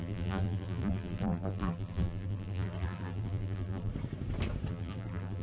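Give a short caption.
Fishing boat's engine running with a steady low rumble, with scattered knocks and clatter on deck.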